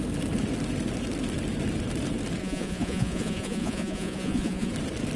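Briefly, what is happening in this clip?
Steady rush of heavy rain on a moving car together with its tyres running through standing water on a flooded road, heard from inside the car.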